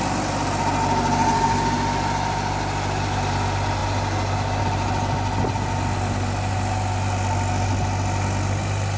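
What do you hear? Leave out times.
New Holland 3600-2 tractor's three-cylinder diesel engine running steadily while it pulls a working rotary tiller through dry soil. Its pitch shifts a little now and then.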